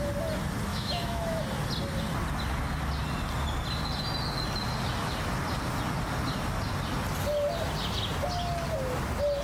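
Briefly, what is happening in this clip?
Birds chirping and twittering.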